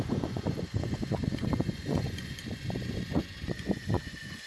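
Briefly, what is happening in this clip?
Recovery machinery running as a submerged pickup truck is hauled up out of the lake water.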